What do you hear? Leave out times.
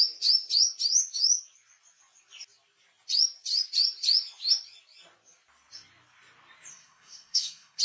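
Brown-throated sunbird singing: repeated bursts of rapid, sharp, high chirping notes.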